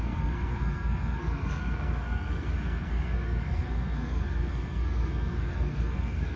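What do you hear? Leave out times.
Steady low electric hum with a faint higher whine above it, unchanging throughout.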